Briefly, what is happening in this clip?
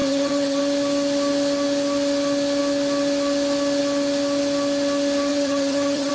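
CNC milling spindle turning at 17,000 rpm, driving an ISCAR Chatter Free 4 mm end mill through C45 steel at 5 mm depth of cut. A steady, even tone over a hiss of cutting, holding one pitch throughout.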